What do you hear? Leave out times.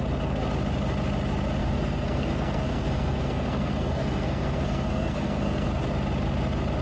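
BMW M5 F10's twin-turbo V8, tuned to about 750 hp and fitted with an Akrapovic exhaust, idling steadily.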